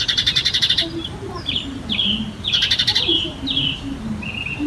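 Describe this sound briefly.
Songbirds singing.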